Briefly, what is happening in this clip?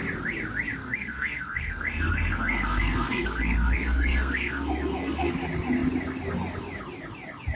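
A car alarm siren going through its cycle. First a few single rising chirps.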